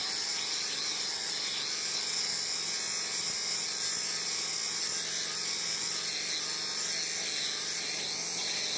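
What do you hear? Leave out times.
Compressed air from an air-filter cleaning wand blasting out through a large cylindrical air filter, blowing the dust out of it.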